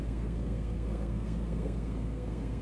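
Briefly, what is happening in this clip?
Steady low drone inside a standing Kagoshima City Tram 7000-series U-Tram II low-floor tram, with a faint, thin, high whine held throughout.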